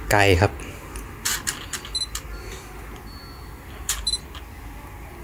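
Autofocus drive of a Sony LA-EA4 adapter's built-in motor turning a Zeiss Sonnar 135mm f/1.8 A-mount lens as focus racks between near and far subjects, heard as several brief clicks. There are also two short high beeps, about two and a half and four and a half seconds in.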